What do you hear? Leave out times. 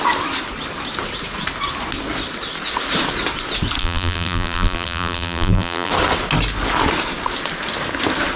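Hands working a fibre-optic drop cable with a hand tool: scattered rustling and knocks.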